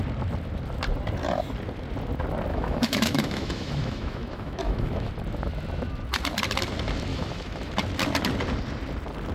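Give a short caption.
Fireworks display: aerial shells bursting with repeated sharp bangs and crackles, coming in clusters of rapid reports throughout.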